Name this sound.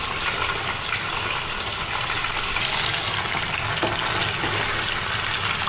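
frying food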